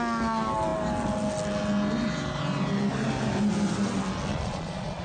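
Radio-controlled model plane's propeller engine flying past at speed, its pitch dropping over the first second as it passes, then holding lower and fading as it draws away.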